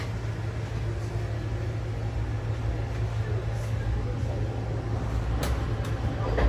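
Steady low rumble of a Vande Bharat electric multiple-unit train running along the track, heard inside the coach, with a couple of sharp clicks near the end.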